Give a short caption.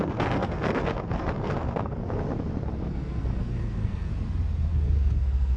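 Wind rushing and buffeting over the microphone of a bonnet-mounted camera on a moving car.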